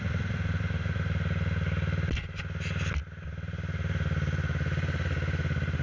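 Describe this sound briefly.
Kawasaki ER-6n's parallel-twin engine running as the motorcycle is ridden, the engine note swelling for two longer stretches and dropping back between them.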